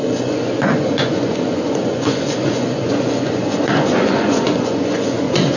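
Hands pressing and stretching a flat round of bread dough on a tiled countertop: soft handling with about half a dozen sharp taps, irregularly spaced, as the hands meet the dough and tile.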